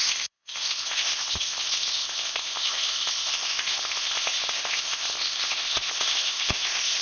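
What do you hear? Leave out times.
Hilsa belly pieces sizzling steadily in hot mustard oil in an aluminium kadai, with scattered small pops.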